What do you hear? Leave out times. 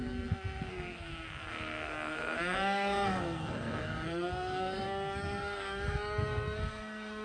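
Evo .36 two-stroke glow engine on an RC plane running in flight, with a buzzing note that rises and falls as the plane manoeuvres.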